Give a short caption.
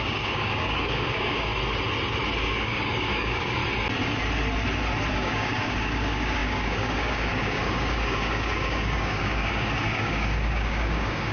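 Steady low rumble and hiss of street background noise, with no distinct sounds standing out.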